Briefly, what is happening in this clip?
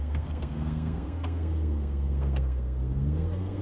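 Suzuki SJ-series off-roader's engine running at low revs as it crawls over rocks, its pitch wavering slightly with the throttle. A few sharp clicks and knocks sound over it.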